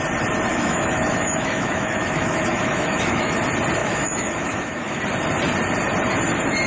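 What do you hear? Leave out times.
Stainless-steel industrial date dicing machine running: a steady mechanical noise of motor, conveyor and cutters, with a steady whine in two pitches on top.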